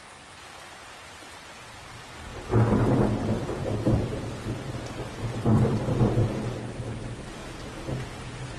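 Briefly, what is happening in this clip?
Steady rain falling on water.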